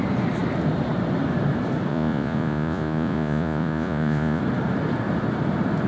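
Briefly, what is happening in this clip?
Steady rumble and rush of an N700 series Shinkansen running at speed, heard inside the passenger cabin.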